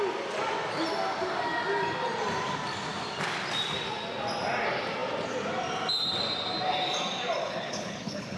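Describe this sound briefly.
Basketball game in an echoing gym: a ball bouncing on the hardwood court, short high sneaker squeaks, and continuous indistinct chatter and calls from players and spectators.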